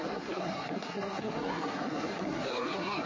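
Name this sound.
voices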